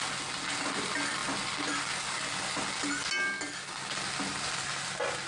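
Cut okra sizzling as it fries in hot mustard oil in a stainless steel kadhai, stirred with a metal spatula that scrapes the pan. A few sharp clinks of the spatula against the steel ring out, one a little past halfway and one near the end.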